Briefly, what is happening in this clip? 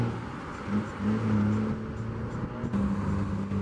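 Heavy diesel trucks pulling away in convoy, engines revving up through the gears.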